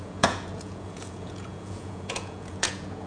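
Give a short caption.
Eggs being cracked on the rim of a stainless-steel mixing bowl, one after another: a string of sharp cracks and taps, some in quick pairs.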